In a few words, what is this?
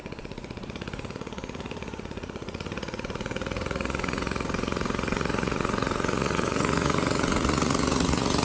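engine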